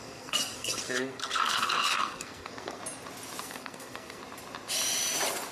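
Metal surgical instruments clinking and rattling in the first half, then a powered surgical drill runs in one short burst of under a second near the end, with a thin high whine.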